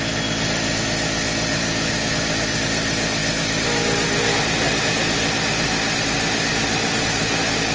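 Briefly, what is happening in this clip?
Jaki JR8700 industrial lockstitch sewing machine running steadily, belt-driven by its table motor, as it stitches a strip of fabric: an even mechanical hum with a steady whir.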